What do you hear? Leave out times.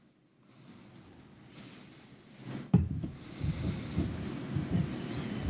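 Imperial stout being poured from a 16 oz can into a glass snifter.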